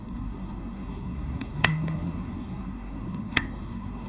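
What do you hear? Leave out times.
Plastic CD jewel case and its paper booklet being handled: scattered light clicks and taps of the plastic.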